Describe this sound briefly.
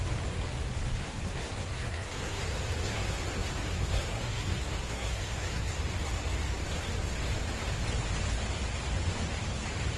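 Steady rain falling on a tiled courtyard and garden plants: a continuous even hiss, with a few sharper drop ticks standing out now and then.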